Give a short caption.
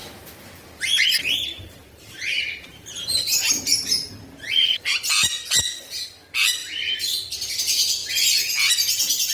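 Many caged small parrots chirping and squawking at once, a dense, overlapping chatter of short high calls with a few brief lulls.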